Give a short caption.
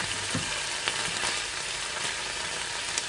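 Stir-fry sizzling steadily in a non-stick pan, with occasional short scrapes and taps of a wooden spatula as the food is turned.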